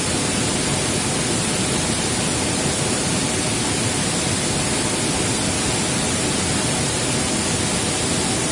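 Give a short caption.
A river in flood, its muddy water churning through rapids and spilling across a causeway, making a loud, steady rushing noise that does not let up.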